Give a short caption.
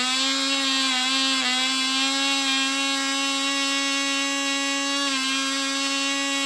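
Cox .020 Tee Dee, a tiny two-stroke glow engine, running strongly at high revs with a steady high-pitched whine.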